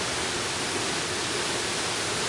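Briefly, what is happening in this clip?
Waterfall: a steady, even rush of falling water that holds unchanged throughout.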